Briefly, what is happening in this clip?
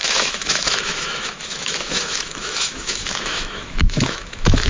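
Dry fallen leaves and leaf litter crinkling and rustling as the ground is dug out around wild ginseng plants.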